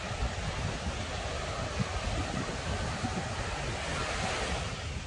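Ocean surf washing on the beach, with wind buffeting the microphone in low gusts; the wash of a wave swells up about four and a half seconds in. A few faint short chirps sound right at the start.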